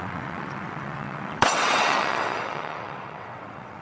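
A single 9mm shot from a Glock 19X pistol about one and a half seconds in, followed by the clang of the steel target and a ring that dies away over about a second and a half.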